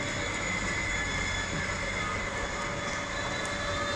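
Steady street din with several constant high-pitched whines over it.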